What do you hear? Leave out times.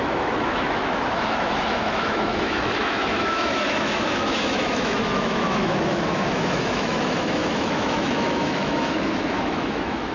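Boeing 787 Dreamliner's GEnx turbofan engines on a low final approach with the gear down: a broad, steady jet noise that builds as the airliner passes.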